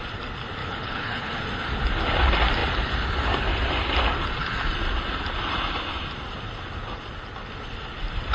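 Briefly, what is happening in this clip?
Wind buffeting the microphone in low gusts during a fast run down a groomed ski trail, with the hiss and scrape of edges sliding and carving on packed snow that swells and fades with each turn.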